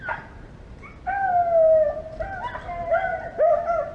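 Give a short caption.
Beagles baying.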